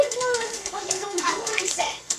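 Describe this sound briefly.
A child's high voice calling out in drawn-out, wordless sounds, over the rustling and tearing of wrapping paper.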